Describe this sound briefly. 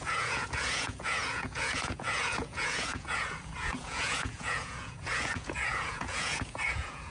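Bedding and an air mattress being handled and laid out: a steady run of fabric rustling and rubbing.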